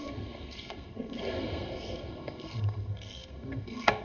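Hands handling metal engine parts, a cylinder head and timing chain, on a workbench: soft rustling and light handling noise, then two sharp metallic clinks near the end.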